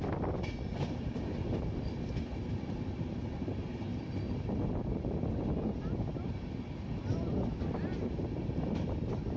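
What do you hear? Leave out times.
Express passenger train pulling into a station: a steady, loud rumble of coaches running on the rails, with a few sharp clicks from the wheels.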